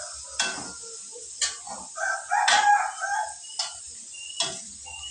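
Chickens clucking and a rooster crowing, loudest about halfway through, over sharp clinks of a metal spatula against the pan roughly once a second as food is stirred.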